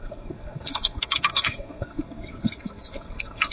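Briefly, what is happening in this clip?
Light clicks and taps of a hydraulic disc brake lever and its handlebar clamp being turned and slid on the bar by gloved hands.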